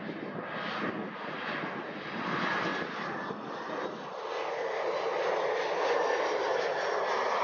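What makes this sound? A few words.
jet aircraft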